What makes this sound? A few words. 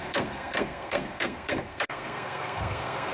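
hammer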